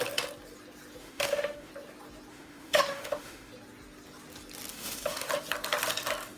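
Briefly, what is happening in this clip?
Dried lotus seed pods and a palm ring dropped into an empty metal saucepan, landing in a series of separate knocks.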